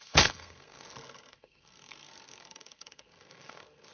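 A rope noose snapping taut with one sharp crack about half a second in, as a body drops on it, followed by faint creaking of the rope under the hanging weight.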